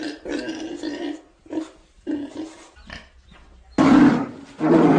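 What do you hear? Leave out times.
Animal roars.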